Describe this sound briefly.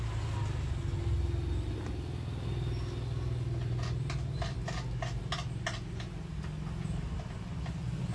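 Shoulder strap being clipped onto a portable speaker.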